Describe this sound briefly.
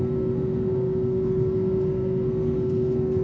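Airbus A320neo cabin noise while taxiing: a steady hum from its Pratt & Whitney PW1100G geared turbofan engines at idle, with one constant whine over a low rumble and a few faint light ticks.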